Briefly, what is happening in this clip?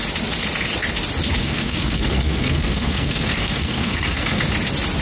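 Steady heavy rain falling on the yard and surfaces, an even hiss full of fine drop ticks.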